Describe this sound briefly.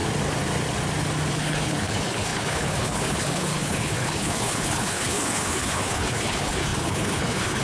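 Steady rush of rough surf and wind with the drone of outrigger fishing boats' engines.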